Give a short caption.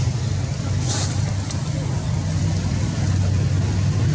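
A steady low rumble like distant motor traffic.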